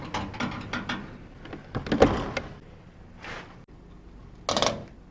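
Gas pump nozzle and fuel filler cap being handled at a mini truck's filler: a run of clicks, rattles and scrapes, a louder knock about two seconds in, and two short rushes of noise later on.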